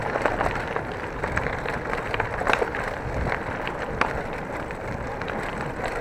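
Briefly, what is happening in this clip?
Bicycle rolling along a narrow gravel path: steady tyre noise on the grit, with scattered small clicks and rattles from the bike.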